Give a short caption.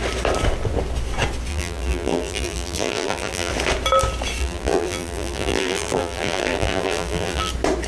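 Hands crushing and crumbling reformed gym chalk in a ceramic bowl: dense, irregular dry crunches and crackles, with a few louder stretches of grinding later on and small clinks of chalk pieces against the bowl.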